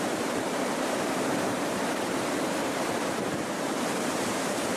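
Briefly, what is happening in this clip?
Strong gusty wind blowing across the microphone, a steady rush of noise.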